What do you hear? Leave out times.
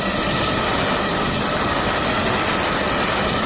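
DJI FPV quadcopter's motors and propellers whining steadily over a rushing hiss, heard close up from a camera mounted on the drone; the pitch shifts slightly now and then.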